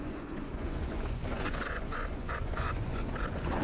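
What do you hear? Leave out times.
Mountain bike riding down a rough trail: tyres rolling over dirt and rock with frequent knocks and rattles from the bike, and wind buffeting the microphone.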